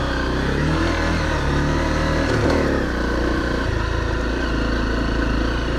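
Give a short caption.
Honda CRF250L dual-sport motorcycle's single-cylinder four-stroke engine, heard from the rider's seat.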